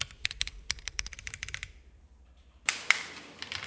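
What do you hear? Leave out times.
Typing on a stock Monsgeek M1 aluminium-case mechanical keyboard.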